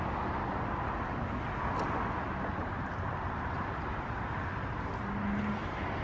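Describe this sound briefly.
Steady outdoor background noise.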